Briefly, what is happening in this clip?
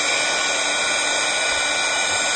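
Craft heat tool running steadily, a continuous rush of blown hot air, drying wet watercolour paint on paper before it is glued.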